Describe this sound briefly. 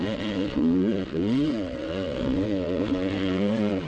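Dirt bike engine being ridden, its pitch rising and falling over and over as the throttle opens and closes.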